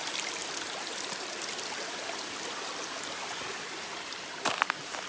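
Steady rushing of a mountain creek and waterfall, with a few sharp knocks about four and a half seconds in.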